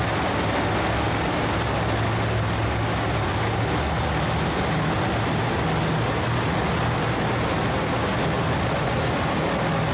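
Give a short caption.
Diesel railcars idling at a station platform.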